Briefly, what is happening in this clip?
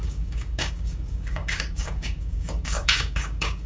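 A deck of tarot cards being shuffled by hand.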